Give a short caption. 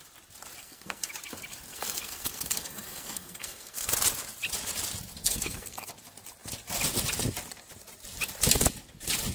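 Caged birds flapping and scuffling against wire mesh, in a string of irregular rustling bursts.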